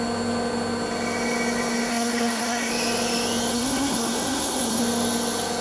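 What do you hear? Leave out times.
Nomura NN-32YB2 CNC lathe running and machining a bar.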